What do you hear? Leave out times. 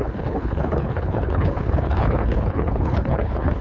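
Wind buffeting a phone microphone held outside the window of a moving car, mixed with the car's road rumble: a loud, steady rushing noise.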